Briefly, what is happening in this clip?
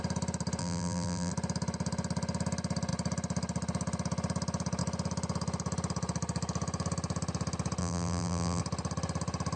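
A 150cc single-cylinder dune buggy engine with a gutted exhaust idles steadily with a rapid, rough putter. It runs on old gas and has just been cold-started after months in storage.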